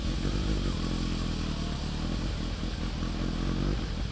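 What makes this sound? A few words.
motorcycle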